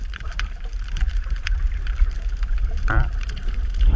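Water noise around a snorkeler's submerged camera: a steady low rumble of moving water with scattered faint clicks and crackles, and a short louder burst about three seconds in.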